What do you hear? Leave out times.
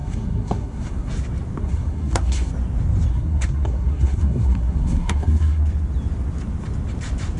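Tennis rally.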